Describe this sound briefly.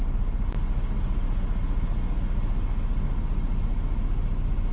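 Semi truck's diesel engine idling, a steady low rumble heard inside the cab.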